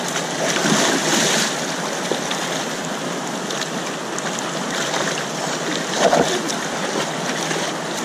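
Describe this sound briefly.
Shallow river flowing over rocks: a steady wash of rippling water, with a few brief, slightly louder splashes.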